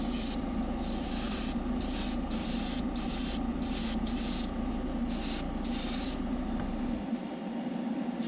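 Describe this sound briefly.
Spray booth fan running with a steady hum, while an airbrush hisses in short stop-start bursts as a pearl white coat is sprayed.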